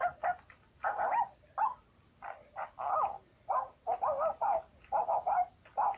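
High, puppy-like yapping barks: about a dozen short yaps in quick, uneven succession.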